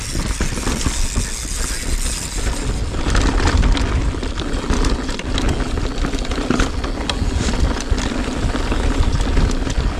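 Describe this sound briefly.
Mountain bike ridden down a rough dirt trail: tyres running over dirt and stones, the bike rattling with many small knocks, and wind rumbling on the camera microphone.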